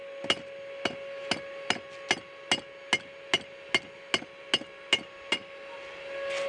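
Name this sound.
hammer on anvil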